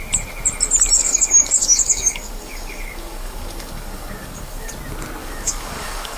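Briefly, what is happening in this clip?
Tawny antpitta bathing in a shallow puddle, fluttering its wings in the water in three main bouts of splashing.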